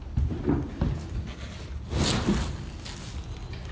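A front door being unlatched and pulled open: a few clicks and knocks in the first second, then a brief scrape about two seconds in, the loudest sound, and a smaller one a second later.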